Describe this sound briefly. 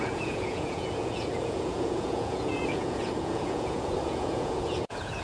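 Bush ambience: many short chirps from small birds over a steady haze of background noise.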